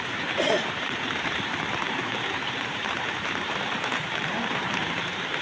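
Heavy monsoon rain and floodwater around a flooded house: a steady, dense patter of water with many small crackling drops.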